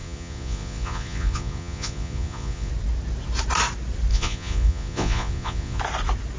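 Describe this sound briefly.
Hands handling small items from an unboxing.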